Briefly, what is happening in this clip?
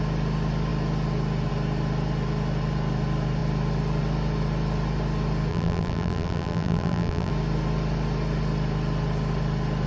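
An engine idling steadily at an even pitch, with no revving or change throughout.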